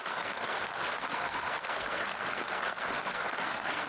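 Large audience applauding steadily in a hall, many hands clapping at once.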